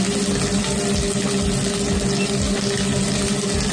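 Wagyu sirloin steak sizzling steadily in hot olive oil in a Lodge cast-iron pan, with fine crackles, over a steady low hum.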